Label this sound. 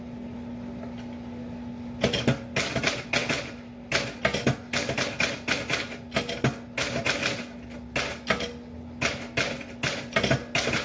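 typewriter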